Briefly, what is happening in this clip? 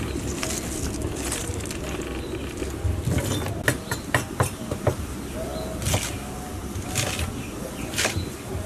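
Kitchen knife chopping garlic scapes on a cutting board: irregular sharp taps of the blade striking the board.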